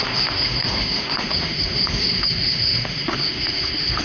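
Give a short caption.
Night insect chorus: crickets trilling steadily in a high, fast pulse.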